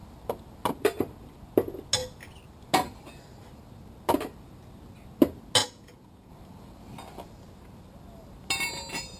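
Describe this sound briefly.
Sharp metallic clinks and clicks of a lug wrench fitted and worked on the lug nuts of a minivan's rear wheel, coming irregularly.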